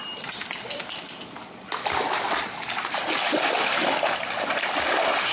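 Golden retrievers splashing through a swimming pool. After a few light clicks, the splashing starts sharply about one and a half seconds in and continues as they paddle and wade, churning up the water.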